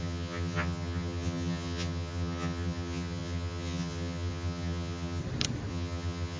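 A scalpel blade and forceps working open a boxwood leaf: a few faint, sharp clicks spread over several seconds, the loudest about two-thirds of the way through, over near silence.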